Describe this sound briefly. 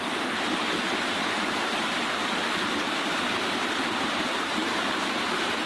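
Shallow rocky forest stream running over stones, a steady, unbroken rush of water.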